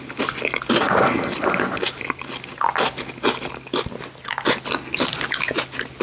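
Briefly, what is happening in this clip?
A person chewing and crunching fast food up close to the microphone, with mouth sounds: a steady run of short, crisp bites and chews, starting on French fries.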